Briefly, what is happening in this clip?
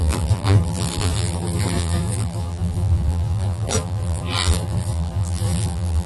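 Royal Palm turkey hen shifting on her pine-straw nest and tucking eggs under her with her beak: faint rustling with a few soft clicks, over a steady low hum.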